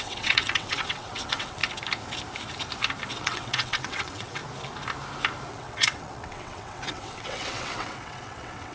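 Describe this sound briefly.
A gloved hand unscrewing the oil drain plug from the engine's oil pan.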